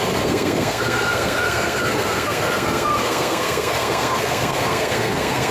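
River cruise boat under way, its engine running steadily under a constant rush of wind and water.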